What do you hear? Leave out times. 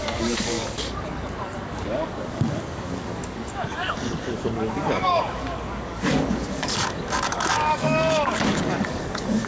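Players shouting across a football pitch, with a few sharp thuds of the ball being struck.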